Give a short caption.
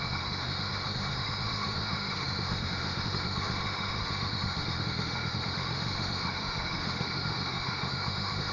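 80cc two-stroke engine-kit motor of a motorized bicycle running steadily while the bike is ridden along.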